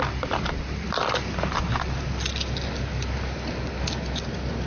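Irregular sharp clicks and crackles of hands handling fishing tackle, a snap on the line, loudest in the first second and a half, over a steady low rumble.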